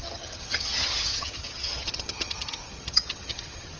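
Paper pages of a hardcover book being turned and handled, rustling, with a run of small clicks and one sharper tick a little after three seconds in.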